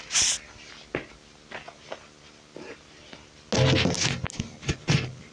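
Rustling and knocks from a phone being handled and carried, with a louder burst of noise about three and a half seconds in.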